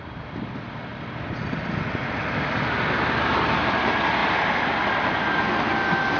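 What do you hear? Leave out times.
Auckland ADL-class diesel multiple unit passing by on the rails.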